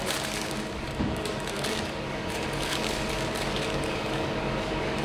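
Clear plastic candy bag crinkling and rustling in a steady run of small irregular crackles as a hand reaches into it, over a low steady hum.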